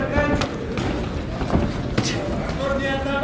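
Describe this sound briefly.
People shouting in a sports hall during a kickboxing exchange, with sharp smacks of gloved blows landing.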